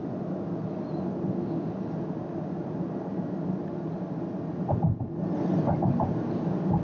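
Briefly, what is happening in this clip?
Inside the cabin of a Toyota Corolla 125h hybrid at road speed: steady tyre and running noise with a low hum.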